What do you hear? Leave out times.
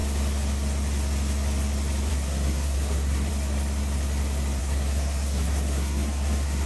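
Band sawmill running idle with a steady low hum, without cutting.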